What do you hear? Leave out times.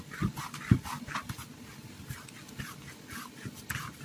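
Hands kneading soft, sticky bread dough: irregular tacky clicks and squelches as the dough is pressed and pulled from the fingers and the surface.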